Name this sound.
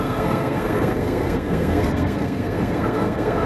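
freight train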